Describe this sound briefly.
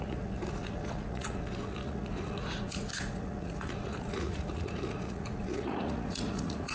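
A person chewing a mouthful of crunchy Peeps marshmallow-flavoured cereal, with irregular sharp crunches scattered throughout.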